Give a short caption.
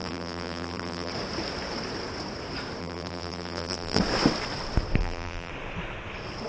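Running river water rushing past a whitewater kayak.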